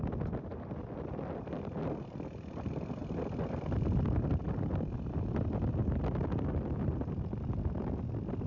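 Motorcycle riding along a road: loud wind buffeting the microphone over the running engine and road noise.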